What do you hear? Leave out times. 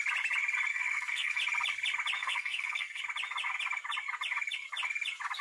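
Recorded calls of greater green leafbird (cucak ijo) and grey-cheeked bulbul (cucak jenggot) in a fighting exchange, used as a bird lure. The calls are dense, rapid chattering and harsh squawks with only a few momentary breaks.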